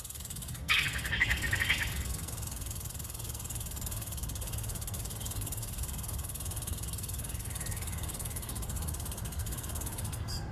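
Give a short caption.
Outdoor nature ambience with birds chirping over a steady high hiss and a low rumble.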